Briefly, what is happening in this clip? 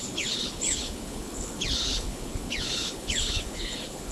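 A bird singing: runs of quick, high chirps, each sweeping sharply downward, in two long bouts. Steady low background noise runs underneath.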